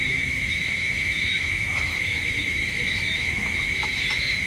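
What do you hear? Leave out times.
Steady high-pitched chorus of night insects.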